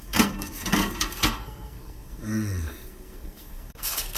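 Clatter of a foil-lined baking tray being taken out of an oven and set down on a gas stove's grates: a few quick knocks and scrapes about a second in, and more near the end. A brief vocal sound comes in between.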